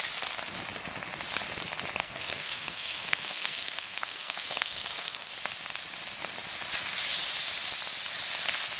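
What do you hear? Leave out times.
Beef steaks searing in a hot cast-iron pan over a wood fire.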